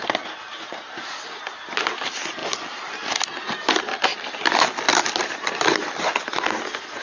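A cardboard shipping box and its packaging being torn and pulled open: scattered crackles, crinkles and sharp rips, the loudest cluster about five seconds in.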